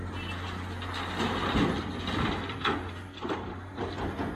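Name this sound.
excavator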